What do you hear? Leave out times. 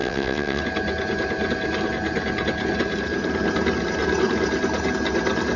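Pillar drill running steadily, its motor and spindle humming evenly as a twist drill bores into silicon-bronze filler on a cast-iron Harley-Davidson Ironhead cylinder head.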